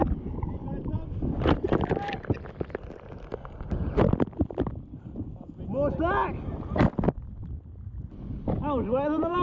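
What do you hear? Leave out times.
Wind buffeting the microphone and water rushing past a racing catamaran sailing fast, with a few sharp knocks and rattles from lines and deck gear.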